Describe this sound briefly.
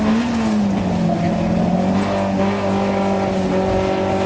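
Alfa Romeo 2000 Veloce's twin-cam four-cylinder engine heard from inside the cabin under hard acceleration up a hill: the engine note climbs steadily in each gear and falls sharply at each upshift, with dips as the car slows for bends.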